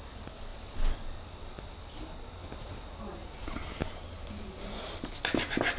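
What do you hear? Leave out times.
Steady high-pitched trill of crickets.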